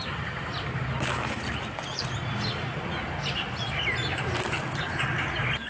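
Small birds chirping repeatedly over a low steady rumble, with a sharp clink about a second in, the kind a steel spoon makes against a steel plate.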